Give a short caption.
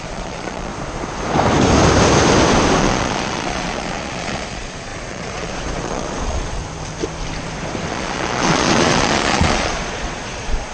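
Small surf breaking and washing up a sandy beach.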